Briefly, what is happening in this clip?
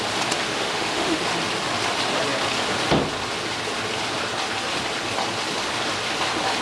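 Water gushing and splashing steadily into a fish-farm tank.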